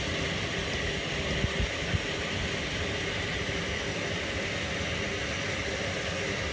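Steady hum and hiss of a running batch pasteuriser during its heating cycle, its agitator motor and pumps at work, with a couple of soft low knocks a little over a second in.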